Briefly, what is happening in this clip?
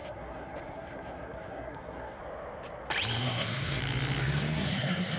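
A LaTrax Alias quadcopter's four electric motors and propellers, heard from its onboard camera.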